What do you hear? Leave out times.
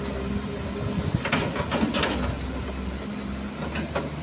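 Kobelco hydraulic excavator digging soil: its diesel engine runs steadily, its pitch shifting up and down as the hydraulics take load, with several sharp metal clanks and knocks from the bucket and boom linkage.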